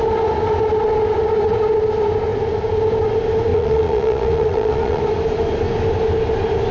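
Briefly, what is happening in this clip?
BART train running at speed, heard from inside the car: a steady whine over a low rumble.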